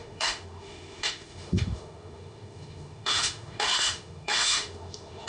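A metal spoon clinking and scraping against a ceramic plate as chopped onion, chilli and coriander are pushed off it into a glass bowl. A few short taps come first, then from about halfway a run of longer scrapes, roughly two a second.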